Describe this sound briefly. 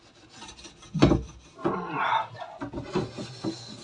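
Steel wool scrubbing a wire oven rack to scour off the heaviest grime, in uneven runs of rasping strokes.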